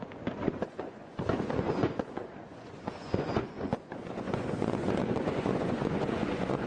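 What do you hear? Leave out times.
Fireworks and firecrackers going off in a rapid run of sharp bangs and crackles.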